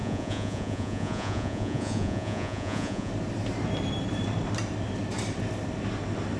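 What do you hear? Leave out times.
Steady low rumbling room noise with scattered short clinks and scrapes of metal spoons digging into glass sundae bowls.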